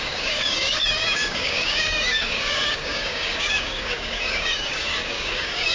Bempton, UK - Kittiwake soundscape ...
Kittiwake soundscape ... RSPB Bempton Cliffs ... kittiwake calls and flight calls ... guillemot and gannet calls ... open lavaliers on the end of a fishing landing net pole ... warm ... sunny morning ...
Bridlington, UK, 22 July 2016, 05:11